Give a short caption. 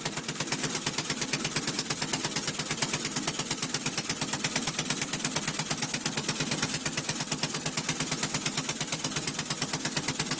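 3 hp Atlantic single-cylinder make-and-break marine engine running at a steady speed, firing in a rapid, even beat.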